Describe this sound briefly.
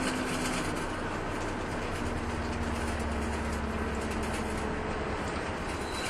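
Inside a city bus on the move: the engine note rises and falls as the bus accelerates, holds speed and slows, over road noise and small rattles.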